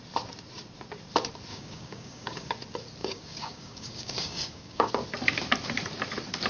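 Wire whisk stirring thick soap batter in a plastic bucket, giving faint, irregular clicks and taps against the sides, busier about four and a half seconds in.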